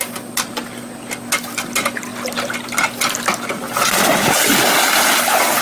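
Water dripping in scattered small drops from a soaked dog standing at the pool's edge, then a loud splash about three and a half seconds in as the dog jumps into the swimming pool, followed by water churning and slopping for a couple of seconds as it lands and starts paddling.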